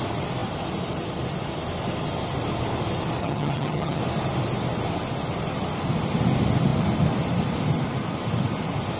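Steady loud rushing noise with no clear tone, a little heavier in the low range about two-thirds of the way through.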